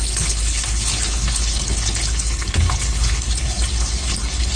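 Sliced onions and dried red chillies sizzling in hot oil in a kadai as they fry towards browning, with scattered clicks and scrapes of a metal slotted spatula stirring them.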